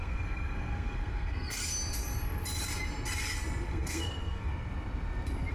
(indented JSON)
{
  "title": "Binckhorst, Laak, The Netherlands - by the train tracks",
  "date": "2012-03-02 16:15:00",
  "description": "recorded with binaural DPA mics and Edirol R-44",
  "latitude": "52.07",
  "longitude": "4.34",
  "timezone": "Europe/Amsterdam"
}